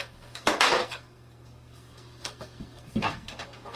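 Stiff vacuum-formed plastic sheet and parts being handled and knocked against a pegboard table, giving a few short clattering knocks, loudest about a second in, over a steady low hum.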